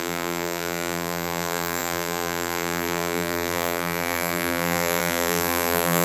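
Märklin H0 model ICE 1 train running over the metal track, a steady rolling rumble with a faint motor whine that grows louder as it approaches.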